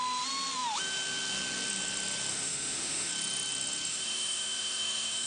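Cordless drill drilling out a spot weld in a car's sheet-steel wing mount. The motor whine climbs in pitch about half a second in, runs steady, then drops a little near the end.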